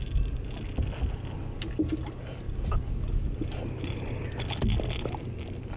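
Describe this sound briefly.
Low wind rumble on the microphone over a boat, with scattered knocks and taps as a channel catfish is swung aboard on the line.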